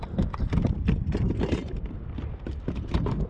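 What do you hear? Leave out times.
Wind buffeting the microphone over water sloshing against a kayak hull, with scattered knocks and rattles from gear being handled.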